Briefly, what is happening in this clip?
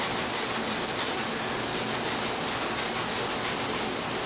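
Foam padding being shaved and peeled from a bathtub rim by hand: a steady scratchy rubbing made of many small strokes.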